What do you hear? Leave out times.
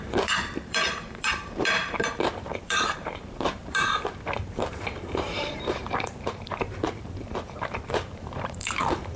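Close-miked mouth sounds of chewing crunchy spicy chatpate, a Nepali puffed-rice snack mixed with crushed noodles and chips. The crunching comes in irregular bursts with short pauses between them.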